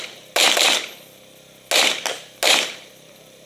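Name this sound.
pistol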